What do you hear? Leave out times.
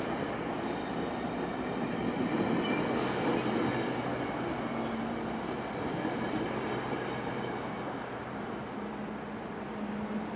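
GO Transit bilevel commuter train passing close by: a steady rumble of wheels on the rails.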